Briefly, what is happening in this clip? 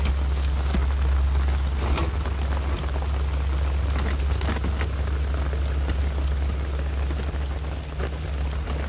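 Steady rain falling.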